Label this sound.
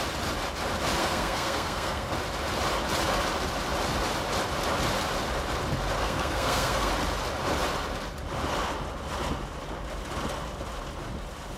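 wind and rain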